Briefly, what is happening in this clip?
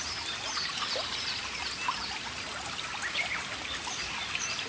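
Running water of a stream trickling steadily.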